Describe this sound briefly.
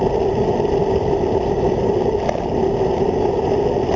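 Steady wind rush buffeting a handlebar-mounted camera's microphone on a road bike descending at speed.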